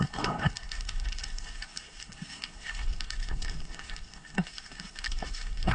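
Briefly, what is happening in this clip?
Underwater sound through an action camera: a steady fine crackling of the kind snapping shrimp make over a rocky Mediterranean seabed.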